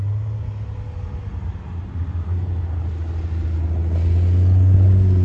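Jeep Grand Cherokee engine pulling in four-wheel-drive low through deep snow, a steady low hum that grows louder about three and a half seconds in.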